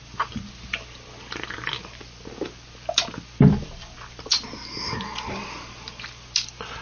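Close-miked chewing of breakfast food, with wet mouth clicks and smacks scattered throughout. A single low thud about three seconds in is the loudest sound.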